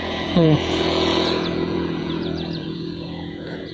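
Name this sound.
chick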